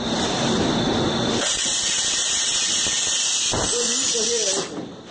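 Hot-and-cold heel counter moulding machine letting out compressed air: a loud, steady hiss that starts suddenly about two seconds in and cuts off sharply about three seconds later.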